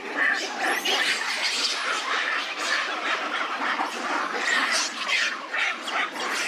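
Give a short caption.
A troop of macaques calling: many overlapping short screeches and barks in a dense, continuous clamour.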